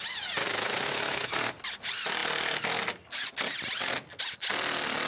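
Cordless impact driver driving screws through a plastic rub rail base strip into a boat hull, in several runs of a few seconds separated by short pauses. The motor whine climbs as each run starts.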